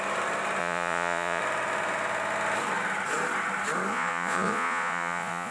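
Engine fed by a Holley 1850-5 four-barrel carburetor running revved up and held steady, the fuel mixture leaning out as the revs hold. Its note changes slightly a little past halfway.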